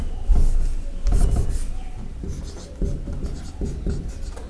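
Marker pen writing on a whiteboard: a run of short, irregular strokes as letters are written.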